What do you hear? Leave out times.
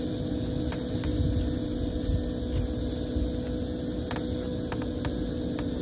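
Wood fire crackling in an outdoor fireplace, with scattered sharp pops at irregular moments, over a steady background hum.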